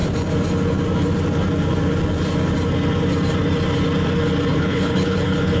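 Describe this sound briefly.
Ferry's engine running steadily while under way: an even, unchanging drone made of several steady tones.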